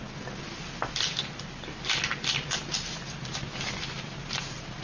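Slime being squeezed out of a piping bag, giving faint sticky clicks and small pops: a few about a second in and a quick run of them between two and three seconds in.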